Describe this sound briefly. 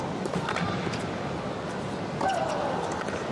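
Tennis rally heard on an indoor arena broadcast.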